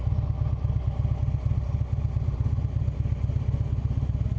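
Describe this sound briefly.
Cruiser motorcycle engine running steadily at low road speed, heard from the rider's seat.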